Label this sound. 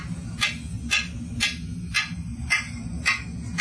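metal casting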